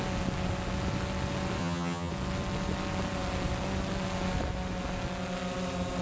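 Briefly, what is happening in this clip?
DJI Phantom FC40 quadcopter's electric motors and propellers whirring in flight, heard from the drone itself. The whine wavers up and down in pitch as the motor speeds change, over a rushing low noise, with a steady thin high whistle on top.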